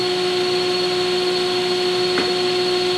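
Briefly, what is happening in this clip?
Steady electric motor hum of a shop machine running, with a constant whine at one pitch.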